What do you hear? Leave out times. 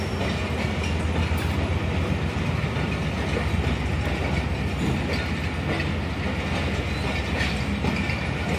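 Pakistan Railways passenger coaches rolling past at low speed, with a steady rumble and wheels clacking over the rail joints.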